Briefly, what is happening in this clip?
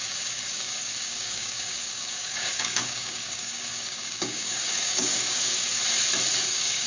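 Sliced bitter gourd frying in oil in an aluminium kadai, with a steady sizzle.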